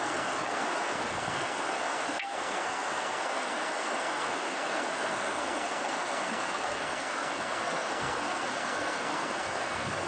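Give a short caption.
Shallow, rocky river running steadily over stones and small riffles.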